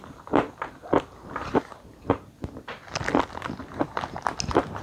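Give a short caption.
A mouth crunching and chewing a crisp meringue close to the microphone.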